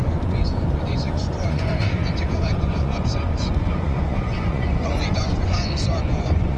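Car cabin noise while driving at road speed: a steady low rumble of engine and tyres on the road, with indistinct voices over it, beginning to fade out at the end.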